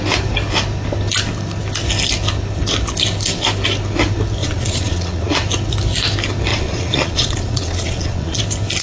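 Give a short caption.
A man chewing crunchy food close to the microphone, starting with a bite of raw green onion stalks.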